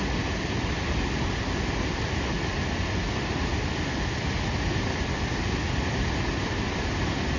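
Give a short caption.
Tahquamenon Falls' Upper Falls: a wide waterfall pouring over its ledge, a loud, steady rush of falling water, deepest in the low end.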